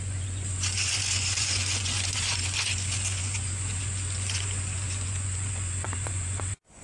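Crackling and rustling of a leaf being handled, densest from about a half to two and a half seconds in, over a steady high thin drone and a low hum; a few sharp ticks follow, then the sound cuts off abruptly about six and a half seconds in.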